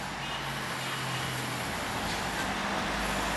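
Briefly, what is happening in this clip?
Street traffic.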